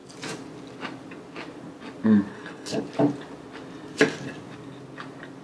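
Gold flatware fork clicking and scraping against a plate while spearing salad, with chewing of lettuce between. Scattered short clinks, the sharpest about four seconds in.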